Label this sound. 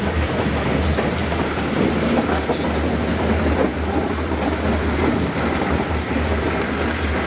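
train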